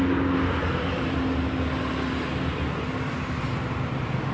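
Steady road-traffic noise: a motor vehicle's engine hum that fades out about two-thirds of the way through, over a general rumble.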